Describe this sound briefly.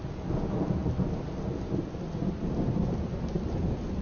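Rain with low rumbling thunder, a steady noisy wash heaviest in the low end.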